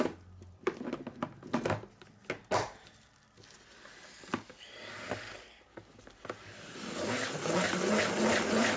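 Plastic salad spinner handled with a few knocks and clicks, then spun up from about six and a half seconds in: a loud whirring with rapid, even clicking as it spins wet paint across the paper inside.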